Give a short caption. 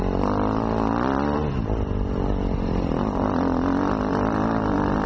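Off-road motorcycle engine heard close up, its pitch rising and falling over and over as the throttle opens and closes and the rider shifts gears on a rough dirt trail.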